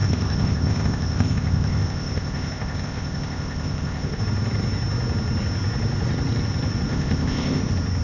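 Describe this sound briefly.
ATV engine running steadily under load as the machine churns through a deep mud hole.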